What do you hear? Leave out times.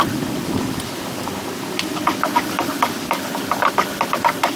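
Wooden spatula scraping and clacking against a steel wok in quick runs of strokes as vegetables are stir-fried, over a steady sizzle from the pan.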